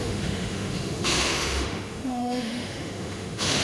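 Two short bursts from a pneumatic impact wrench loosening wheel lug nuts. The first lasts under a second, about a second in; the second, shorter one comes near the end.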